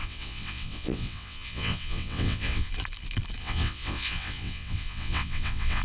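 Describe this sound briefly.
Underwater sound through a diver's camera housing.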